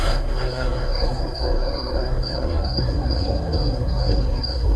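Crickets chirping in an even pulse, about two chirps a second, over a low sustained drone. A short whooshing burst comes right at the start.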